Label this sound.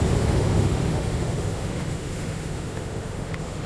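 car wash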